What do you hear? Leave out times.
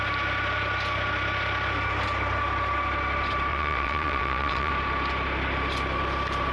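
Ghazi tractor's diesel engine running steadily under load, driving a tubewell pump through its shaft.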